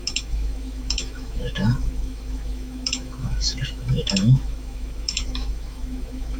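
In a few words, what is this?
computer mouse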